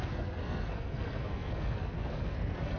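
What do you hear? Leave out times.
Union Pacific empty coal train passing close by.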